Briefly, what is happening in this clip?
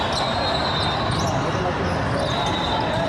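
Steady chatter of many voices echoing in a huge hall of volleyball courts, with sharp thuds of volleyballs being hit during a rally and several short, distant referee whistles from the surrounding courts.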